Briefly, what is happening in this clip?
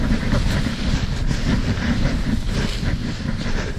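Continuous rough scraping and hissing of snow against clothing as a person slides seated down a snowy slope.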